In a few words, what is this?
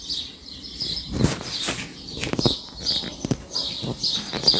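bird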